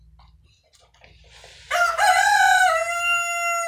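A rooster crowing once: a single loud call of about two seconds starting halfway in, rising in pitch and then held steady.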